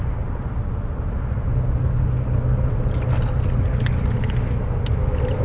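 A flounder being reeled to the boat and swung out of the water: a run of sharp clicks and splashes about halfway through, over wind rumble on the microphone and a steady low hum.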